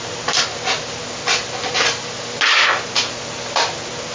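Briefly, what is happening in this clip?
Small cardboard processor box being cut open with a hand tool and handled: a string of short taps and scrapes.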